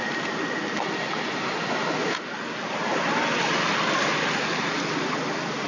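Steady outdoor rushing noise that swells for a couple of seconds about two and a half seconds in, with two sharp clicks, about one second and two seconds in.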